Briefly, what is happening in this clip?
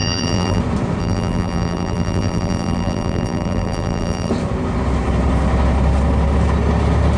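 Scania OmniCity (CN94UB) bus driving, heard from inside the saloon.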